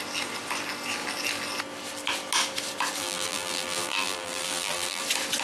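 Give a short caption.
Fork beating egg yolks and sugar in a ceramic bowl: scattered clinks of metal against the bowl, two of them sharp.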